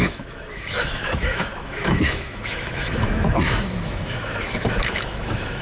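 Noise on a small fishing boat: a low rumble with a sharp knock every second or two, five in all.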